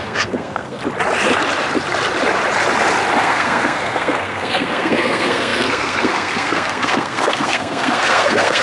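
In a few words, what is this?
water splashing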